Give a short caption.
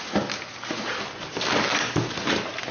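Fabric and padded board of a collapsible folding wagon being handled: irregular rustling swishes and scrapes as a padded floor panel is laid into the fabric bed and the side fabric is tugged into place.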